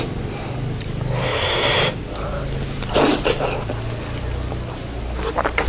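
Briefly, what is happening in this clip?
Close-miked eating sounds of a person eating dhido by hand.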